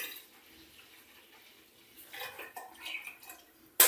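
Milk pouring into a large steel pot of cooked rice, plainest at the start, with fainter sounds after it, and a single sharp knock near the end.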